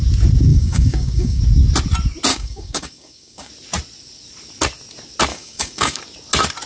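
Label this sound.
chopping tool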